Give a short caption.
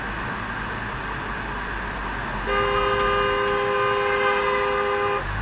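Car horn held in two long blasts.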